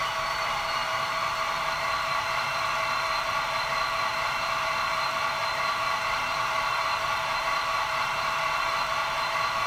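The sound decoder in a Bachmann N-scale DD40 (Union Pacific DDA40X) model locomotive plays a twin-diesel idle through the model's tiny onboard speaker. It is a steady, thin hum with several held whining tones and little low rumble.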